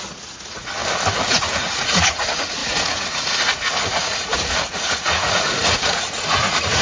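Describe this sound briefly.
Clear plastic stretch wrap being pulled off a large roll and wound around tree trunks: long rasping, crinkling pulls with short pauses between them.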